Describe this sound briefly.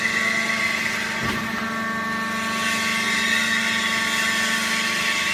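The vertical baler's hydraulic power pack, an electric motor driving a pump, runs steadily under load while the ram presses coconut fibre down.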